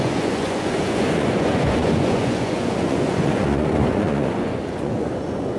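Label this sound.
rushing noise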